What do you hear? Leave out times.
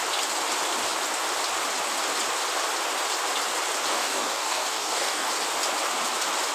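Steady, even rain, a continuous hiss with scattered individual drop ticks.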